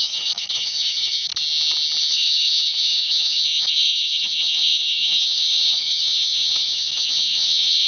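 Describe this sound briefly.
A male cicada giving its really loud, continuous, high-pitched buzzing call as it is handled, the squawk it makes when disturbed.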